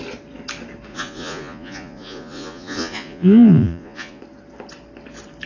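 Eating sounds of ramyeon: a slurp at the very start, then chewing and lip smacks heard as scattered short clicks. A short hum, rising and falling in pitch, comes about three seconds in and is the loudest sound.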